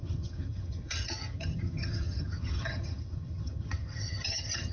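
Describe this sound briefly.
Knife and fork cutting a slice from a baked frittata in a quiche dish: metal cutlery scraping and clicking against the dish, with a few sharp clinks.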